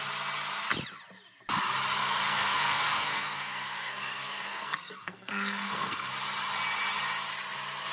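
Electric miter saw running and cutting into a wooden board. It winds down about a second in and again about four and a half seconds in, starting up again each time.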